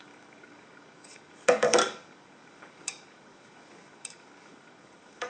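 Scissors snipping through a strand of fuzzy yarn about two seconds in, followed by a few faint sharp clicks.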